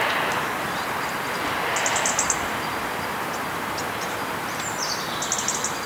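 Steady outdoor background hiss, with a small bird's rapid high chirping heard briefly twice, about one and a half seconds in and again near the end.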